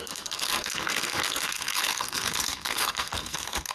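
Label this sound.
card pack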